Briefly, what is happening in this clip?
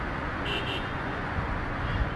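Road traffic.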